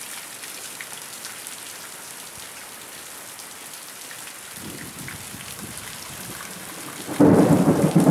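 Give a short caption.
Steady heavy rain falling on trees and grass in a thunderstorm. Early on, a two-tone siren alternates high and low several times.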